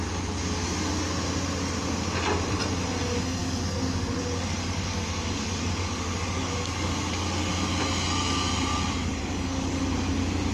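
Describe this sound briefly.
Diesel engines of hydraulic excavators running under load as they dig and load soil, a steady low drone throughout.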